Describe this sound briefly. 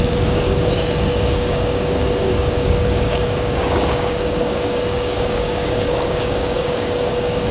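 Outdoor bush ambience at a waterhole: small birds giving short, high chirps.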